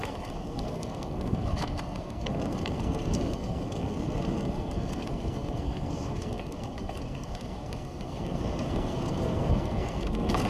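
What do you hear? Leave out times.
Wind buffeting the camera microphone and mountain bike tyres rolling over a dirt trail during a fast downhill ride, with the occasional sharp click.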